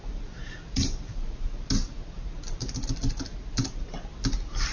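Keystrokes on a computer keyboard: two separate key presses about a second apart, then a quick run of typing and a few more scattered strokes.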